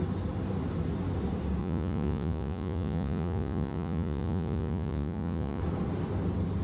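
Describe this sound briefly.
Brazing torch flame burning steadily on a copper refrigerant line, heating the solenoid valve joint to unsweat it, over a constant low hum.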